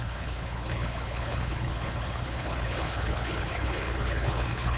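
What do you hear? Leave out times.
Bulldozer's diesel engine running steadily as the machine pushes earth, with brief faint squeals now and then.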